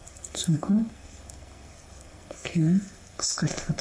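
A woman's quiet, murmured voice: two short utterances under her breath, with a few faint clicks of metal knitting needles.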